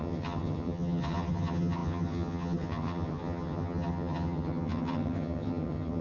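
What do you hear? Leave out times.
Wind rumbling on the microphone during a bicycle ride, with irregular clicks and knocks.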